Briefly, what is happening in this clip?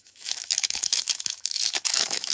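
Crinkling wrapper of a Topps Stadium Club trading-card pack, taken from the box and torn open.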